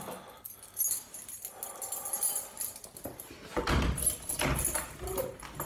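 Clicks, rustling and a dull thump as a door is unlatched and opened, with a sharp click about a second in and the loudest thump around four seconds in.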